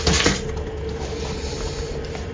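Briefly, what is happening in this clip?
Packing tissue paper rustling and crinkling as it is handled and pulled from a new shoe, along with hands rubbing on the shoe.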